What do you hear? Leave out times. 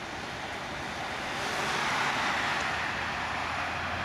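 Convoy of heavy lorries and vans driving past on a dual carriageway: a steady rush of diesel engine and tyre noise that swells as each vehicle passes below and eases between them.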